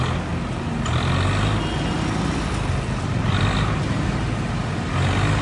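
Maruti Gypsy King's engine running as it drives into a shallow river: a steady low hum, with brief surges of hiss four times.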